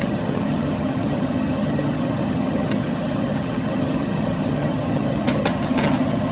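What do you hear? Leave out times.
Steady machine hum with a constant low tone, like a small motor or fan running.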